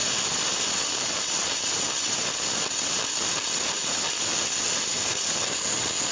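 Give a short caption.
Seibi EG-M100 gasless semi-automatic welder laying a bead with flux-cored wire.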